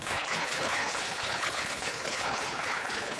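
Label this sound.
applause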